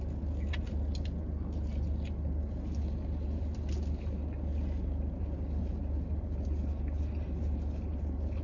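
Steady low rumble inside a parked car, with a few faint clicks scattered through it.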